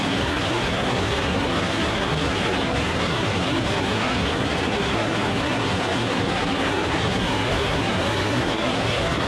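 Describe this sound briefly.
Small waterfall: water pouring over a low rock ledge into a pool, a steady, even rush that does not change.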